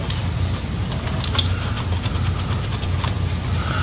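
Scattered faint clicks and light taps of fingers and a small screwdriver handling a thin cable and parts inside an opened laptop, over a steady low hum.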